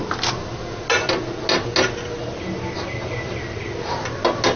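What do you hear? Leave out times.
Table knife spreading butter on bread slices on a metal plate: soft scraping, with about eight sharp clicks of the blade on the plate.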